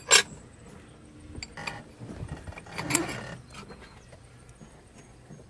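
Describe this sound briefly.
Wrench and hand tools clinking against the steel studs and nuts of a John Deere tractor's SCV valve stack: a few sharp metallic clinks.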